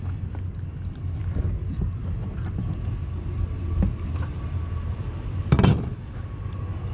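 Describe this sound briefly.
Large knife chopping a barracuda into steaks on a plastic cutting board, the palm slapping the back of the blade to drive it through the backbone.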